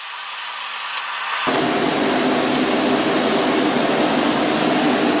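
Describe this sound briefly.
Hypertherm Powermax 45 plasma torch on a CNC table cutting steel plate: a loud, steady hiss of the arc and air jet.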